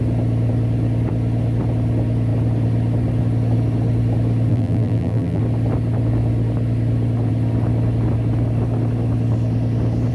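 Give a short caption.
A boat's engine running steadily at one speed, a constant low drone that does not change, over the wash of water.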